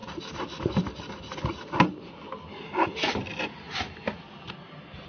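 A sponge scrubbing back and forth over the glass of a washing machine door, rubbing off limescale, in a run of uneven scraping strokes.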